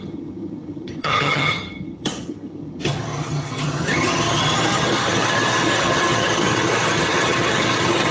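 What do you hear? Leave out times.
A few clinks and scrapes of a spatula against a glass mixing bowl.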